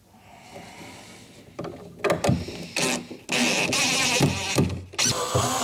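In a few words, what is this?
impact driver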